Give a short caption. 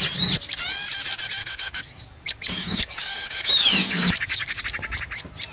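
Mixed small-bird lure recording: a loud, dense chorus of many small songbirds calling over one another, with fast high chattering trills and sweeping chirps.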